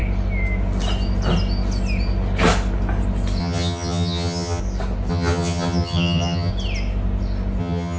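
Small birds chirping in short, falling calls, scattered throughout, over a steady low hum. A single knock about two and a half seconds in is the loudest sound.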